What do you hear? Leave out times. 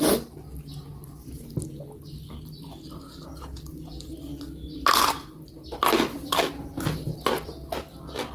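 Chewing and crunching of raw lalapan vegetables and young jengkol, with a few loud crisp bites spread through the stretch.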